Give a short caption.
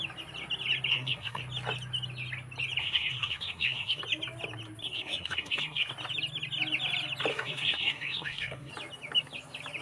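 A flock of young Barred Plymouth Rock chickens peeping constantly and clucking as they peck at feed, with a few sharp knocks.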